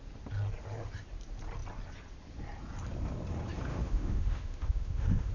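Two dogs playing tug of war over a rope toy, making short, scattered play noises. A low rumble builds near the end.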